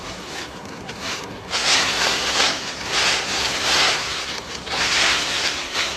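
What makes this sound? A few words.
leaf sweeping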